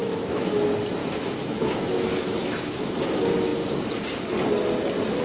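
Flour-coated salmon nuggets frying in hot oil: a steady sizzle.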